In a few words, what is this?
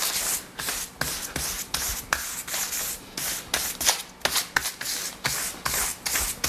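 brush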